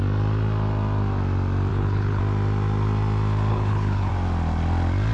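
A car engine running at steady, fairly high revs, its note sagging a little about three and a half to four and a half seconds in.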